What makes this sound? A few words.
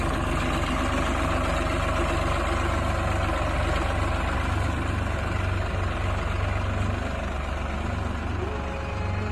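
tractor engine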